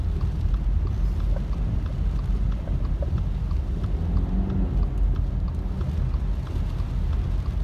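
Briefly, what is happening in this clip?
Steady low rumble of a car driving on a rain-flooded road, heard from inside the cabin: tyres running through standing water, with a few faint ticks.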